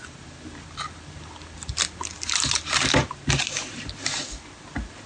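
Close-up chewing of a Kit Kat wafer bar, the wafer crunching between the teeth. The first crunches are faint, and they get louder from about one and a half seconds in until near the end.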